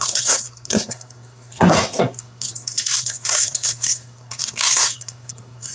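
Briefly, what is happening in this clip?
Hockey card box packaging, cardboard and foil wrap, being pulled and torn open by hand: a run of short ripping and crinkling noises.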